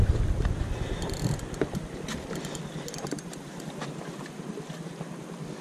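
Wind rumbling on the microphone, dying down after about a second and a half, then a faint hiss with scattered light clicks from handling the spinning rod and reel.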